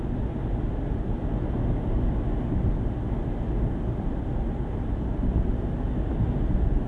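Land Rover cruising on wet tarmac, heard from inside the cabin: a steady low rumble of engine and tyre noise with a hiss from the tyres on the wet road. A single short bump right at the start.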